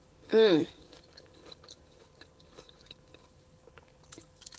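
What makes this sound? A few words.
chewing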